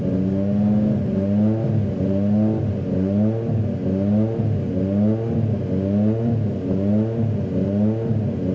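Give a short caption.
McLaren MP4/2's TAG-Porsche 1.5-litre turbocharged V6 Formula One engine running stationary and being blipped repeatedly, its pitch rising and falling over and over in quick revs.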